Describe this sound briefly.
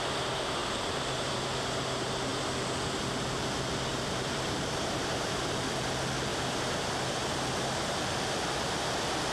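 Loud, steady rush of wind over a wing-mounted camera on a small aerobatic biplane in flight, with the plane's engine and propeller droning steadily underneath.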